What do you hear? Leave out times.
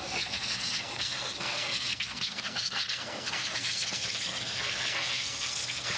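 Compressed-air blow gun hissing as it blows sand and dust out of an engine bay: a short blast.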